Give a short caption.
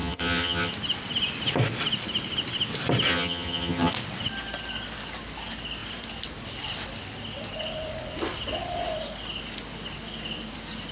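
Kitchen knife chopping tomatoes on a wooden cutting board.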